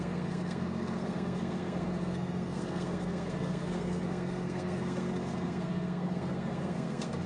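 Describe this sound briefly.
Kioti DK5320 compact tractor's diesel engine running steadily.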